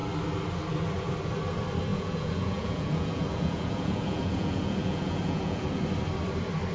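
Steady low mechanical hum and rumble of a cruise ship's onboard machinery heard inside a cabin bathroom, unchanging throughout.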